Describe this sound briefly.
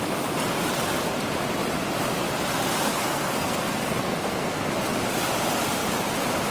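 The Red Deer River in flood, its brown, swollen water rushing steadily over a rock ledge in a continuous roar of whitewater.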